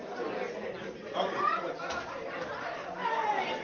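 Crowd chatter: many people talking at once in a crowded indoor hall, with no single voice standing out.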